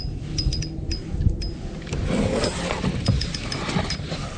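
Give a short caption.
Handling sounds in a kayak: rustling and light clinks of fishing gear.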